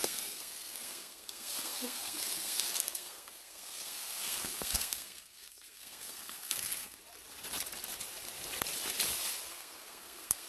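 Grass and dry fallen leaves rustling as a hand pushes through undergrowth, in uneven spells with a few light crackles and a brief lull partway through.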